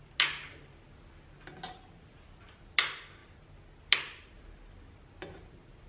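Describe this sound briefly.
Metal fork clinking against a ceramic plate and the cup of a small portable blender as cut fruit is scooped in: about a dozen short, sharp clinks at irregular intervals, a few louder than the rest.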